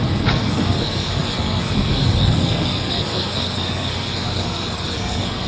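An insect chirping in an even pulse, about three chirps a second, over a steady low background rumble.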